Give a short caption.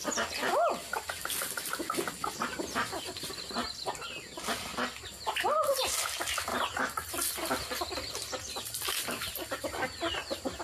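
Chickens clucking.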